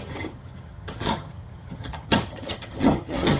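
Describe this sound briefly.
Irregular short scrapes and clicks of a power wire and its metal hanger being handled and pulled through a rubber firewall grommet, over a faint steady low hum.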